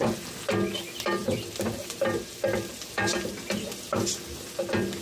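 Wooden spatula scraping and knocking against a square copper-coloured frying pan, a dozen or so irregular strokes, over the sizzle of minced garlic and onion frying in margarine.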